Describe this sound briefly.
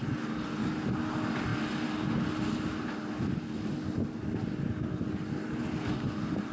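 New Holland T6.175 tractor engine running steadily under load, pulling a New Holland BB940 large square baler that is picking up and baling hay, with irregular low thumps and some wind on the microphone.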